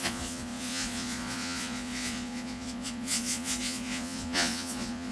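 A hand-held stack of 1992 Topps cardboard baseball cards being slid apart and leafed through: soft rubbing and shuffling, with two light clicks near the start and a sharper one near the end, over a steady low hum.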